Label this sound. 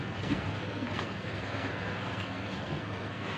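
construction site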